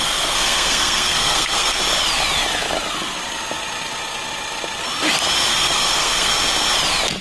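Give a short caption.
Cordless drill spinning a homemade axial flux alternator's saw-blade magnet rotor, giving a steady motor whine.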